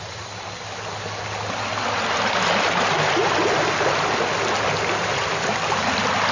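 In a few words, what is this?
waterfall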